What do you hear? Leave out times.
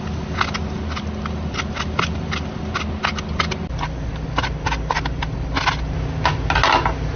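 Chef's knife slicing raw pork on a wooden cutting board: scattered light knife taps against the board.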